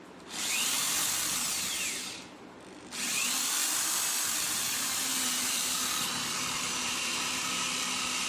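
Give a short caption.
Corded electric drill running.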